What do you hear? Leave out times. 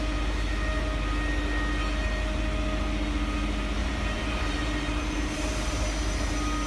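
Buckle machine's water-recycling unit running with a steady electric motor hum: a low drone with a steady mid-pitched tone over it. A few brief rustling scrapes as the plastic hoses are handled.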